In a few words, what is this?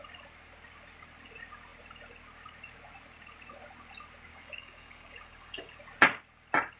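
hammer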